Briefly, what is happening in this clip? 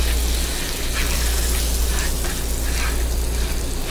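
Butter and brown sugar sizzling in a nonstick frying pan while a slotted spatula stirs and scrapes through them in repeated strokes. A steady low hum runs underneath.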